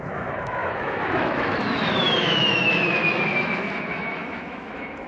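A-10 Thunderbolt II's two TF34 turbofan engines as the jet flies past: a rushing noise that swells to a peak about halfway through and then fades, with a high whine that falls steadily in pitch as it goes by.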